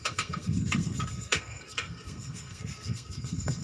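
Rubbing and scraping close to the microphone with a quick run of sharp clicks in the first two seconds, the sound of a handheld phone camera being handled. A faint steady high tone runs underneath.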